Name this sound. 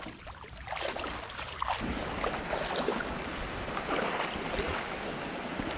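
wading footsteps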